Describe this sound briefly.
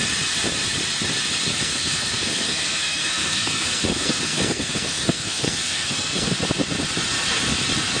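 Peckett 0-4-0 tank steam locomotive running along the line, heard from its footplate: a steady, loud mix of running noise and steam hiss.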